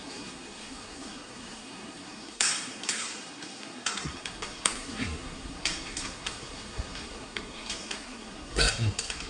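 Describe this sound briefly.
Small metal hand tool clinking and tapping against a mountain bike's front fork and hub: scattered irregular clicks and taps.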